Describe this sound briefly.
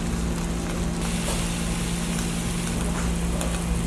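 Hot Korean soups (ttukbaegi gukbap) bubbling and sizzling faintly in earthenware bowls just off the heat, over a steady low hum, with a few light clicks.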